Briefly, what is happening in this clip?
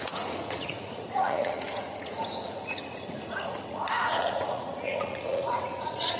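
Badminton rallies in a large indoor hall: repeated sharp racket strikes on the shuttlecock, mixed with players' voices and calls, all echoing off the hall.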